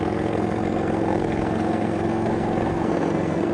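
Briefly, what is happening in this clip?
Honda VTX 1300R's V-twin engine running steadily under way through Hard Krome K2 exhausts fitted with Michael's Resonator baffles. The exhaust note changes pitch a few times.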